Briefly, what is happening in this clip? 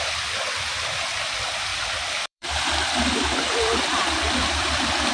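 Small stream splashing and gurgling steadily down a cascade between mossy rocks.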